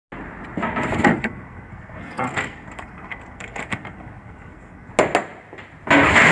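Hard-shell plastic transport case with aluminium edges being handled: its metal latches and handle click and knock several times, including a sharp double click about four and a half seconds in. A louder rush of scraping noise follows near the end as the case is moved.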